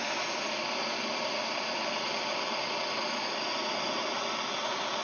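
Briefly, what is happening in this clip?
Handheld gas blowtorch burning with a steady hissing roar as its flame plays over a freshly thrown clay bowl to firm up the wet clay.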